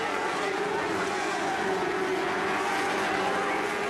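Several Mod Lite dirt-track race cars' engines running at speed around the oval, their overlapping engine notes drifting up and down in pitch as they go through the turns.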